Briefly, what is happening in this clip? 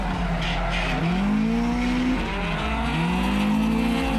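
A Toyota AE86 Corolla drift car's four-cylinder engine revving hard, its pitch climbing and dropping again and again as the throttle is worked through a drift, with tyres squealing and skidding.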